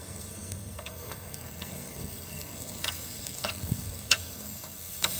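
Shrimp sizzling faintly on a charcoal grill's metal grate, with a few sharp clicks and pops scattered through.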